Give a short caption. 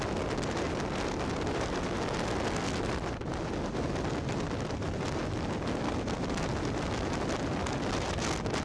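Wind buffeting the camera microphone: a loud, steady rushing noise, heaviest in the low end.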